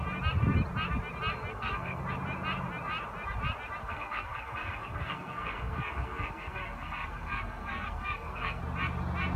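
A chorus of frogs calling from the bog: a steady, even series of short calls, about three a second, over a low rumble.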